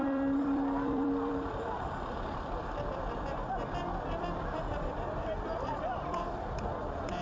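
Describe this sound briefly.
Fire trucks in a parade rolling slowly past with engines running, over steady crowd chatter.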